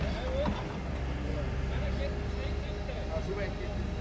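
Mini excavator engine running steadily under load, with hydraulic work sounds as the bucket digs and pries at a tree stump.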